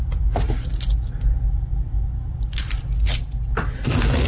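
Costume jewelry being handled: a few light clicks and clinks of beads and metal, then a plastic zip bag rustling near the end.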